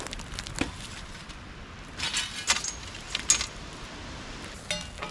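Metal scrapes and clicks of camp cookware on an iron grill grate over a campfire, ending with a clatter and a short metallic ring about five seconds in as a steel frying pan is set down on the grate.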